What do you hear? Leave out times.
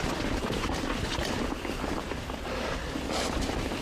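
Mountain bike being ridden on a dirt trail: wind rushing over the microphone with tyre noise and many sharp rattling knocks from the bike over the ground.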